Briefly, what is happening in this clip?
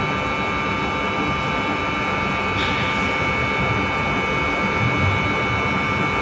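Pump-station machinery running steadily: a constant loud drone with a steady whine of several high tones.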